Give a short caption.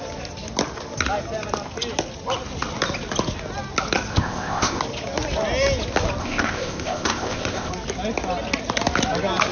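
Pickleball rally: repeated sharp pops of paddles striking the plastic ball, over background chatter.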